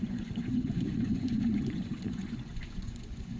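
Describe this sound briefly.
Muffled underwater sound picked up through a camera housing.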